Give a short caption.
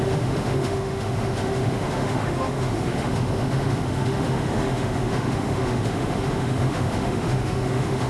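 Machinery of a working electric grain mill running steadily: the roller mills and other milling machines make a constant loud drone with a steady low hum and a higher hum above it.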